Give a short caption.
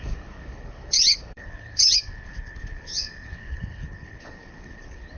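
Female papa-capim (double-collared seedeater) calling.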